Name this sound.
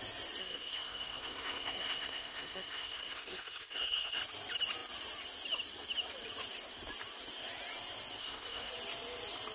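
insects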